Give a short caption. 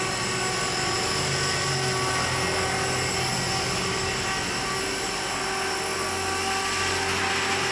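Small electric RC helicopter, an Esky EXI 250 with a 5000 kV brushless motor on 2S, in flight: a steady high motor and gear whine over the whir of the rotor blades, swelling a little as it manoeuvres.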